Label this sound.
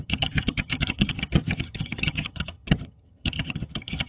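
clicking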